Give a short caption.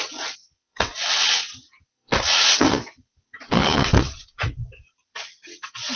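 Extra-coarse bristled broom sweeping loose hay across a concrete floor in a series of scraping strokes.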